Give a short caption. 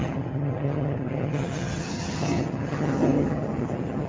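Norfolk Southern freight train rolling past, its cars making a steady rumble on the rails.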